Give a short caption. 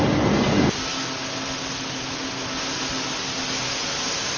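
Textile factory machinery running.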